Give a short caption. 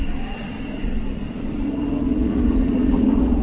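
Car engine running steadily at a moderate speed over a low rumble.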